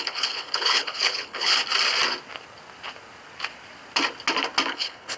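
Irregular crunching and scraping, like boots on packed snow, with two sharp knocks. The lawnmower engine is not running.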